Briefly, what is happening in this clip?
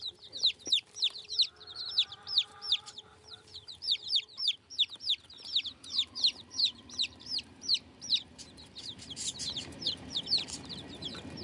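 Baby chicks peeping continuously, a rapid stream of short, high, falling cheeps, with a few lower clucks in between.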